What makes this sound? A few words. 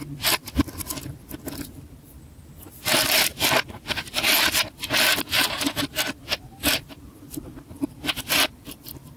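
Lego bricks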